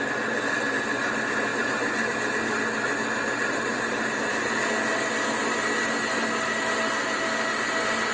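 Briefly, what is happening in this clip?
Bandsaw running steadily and cutting a block of scrap wood, with a constant motor hum and a few held tones.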